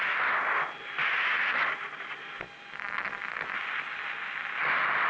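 Bursts of radio hiss on the spacecraft-to-recovery voice radio link, switching on and off as the channel is keyed open with no one talking, with a few crackles in the middle and a longer burst of static near the end.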